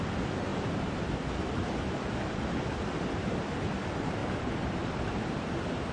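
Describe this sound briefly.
Small mountain creek rushing and splashing over boulders and little cascades close by, a steady loud rush of water. Its tone shifts slightly a few times.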